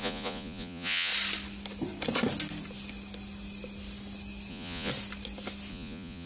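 Handling noise from multimeter test probes being worked against a blender's thermal relay terminals: a short loud rustle about a second in, then a few small clicks, over a steady low hum.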